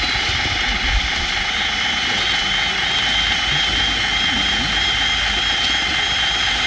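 Hydraulic pump of a scale RC model tractor tipping a dump trailer, with a steady high whine that wavers slightly as the bed rises.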